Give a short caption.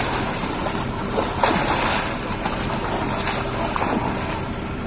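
Elephants wading through muddy water and climbing out onto the bank, with a few splashes and sloshes, over steady wind noise on the microphone.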